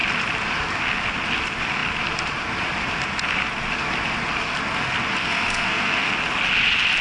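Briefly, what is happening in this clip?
Bicycle riding along an asphalt path.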